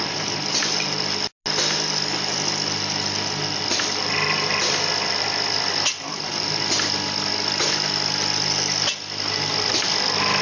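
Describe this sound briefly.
Two-head bottle filling and capping machine running: a steady motor hum and a high whine under frequent sharp clicks.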